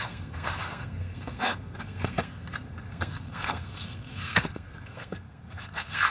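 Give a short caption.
Plastic blister packaging and cardboard backing of a trading-card booster three-pack being torn open by hand.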